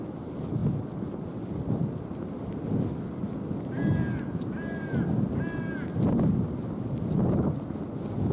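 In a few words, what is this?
footsteps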